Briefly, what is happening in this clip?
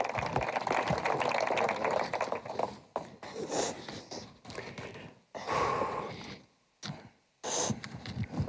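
A person sniffling and breathing shakily close to a lapel microphone, tearful and emotional, in short separate bursts with quiet gaps between.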